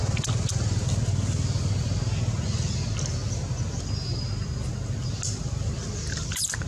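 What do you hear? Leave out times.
Outdoor ambience: a steady low rumble of distant road traffic that swells and fades, with two sharp downward-sweeping bird calls early on and scattered light clicks.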